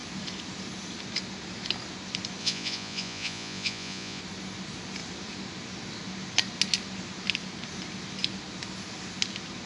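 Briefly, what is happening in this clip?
Steel parts of a Copeland compressor's gear-type oil pump clicking and clinking as the pump gear is handled and seated in its housing by hand.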